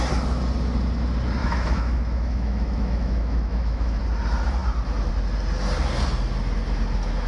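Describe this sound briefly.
Road noise inside a moving car: a steady low rumble of engine and tyres, with a few vehicles passing by in the other direction.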